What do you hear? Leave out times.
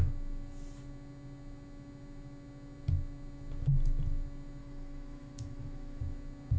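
Low steady electrical hum, with scattered soft clicks and a few low thumps.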